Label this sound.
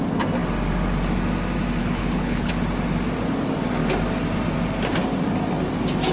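backhoe loader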